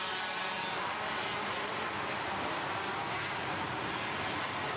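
Several mini quad engines running as the quads race around the dirt track. A single engine's buzzing note stands out until about a second in, then blends into a dense mix of engines.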